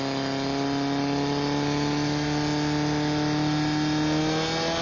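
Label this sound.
fire pump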